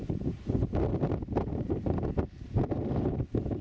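Wind buffeting the microphone in uneven gusts, a rumbling rush with irregular rises and dips.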